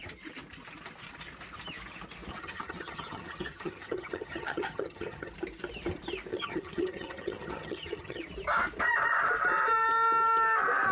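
Chickens clucking and peeping, with a quick run of low clucks through the middle. About eight and a half seconds in, a rooster crows loudly for two to three seconds, the loudest sound.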